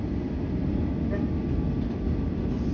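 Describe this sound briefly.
Inside an EDI Comeng electric suburban train running along the line: the steady rumble of wheels on rail under the whine of the traction motors, whose pitch drifts a little with speed.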